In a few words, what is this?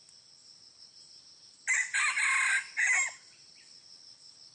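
rooster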